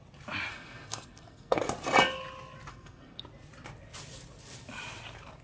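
A metal dog bowl clatters on a concrete floor about one and a half seconds in and rings briefly, among softer sniffing and crunching of dry kibble by dogs eating.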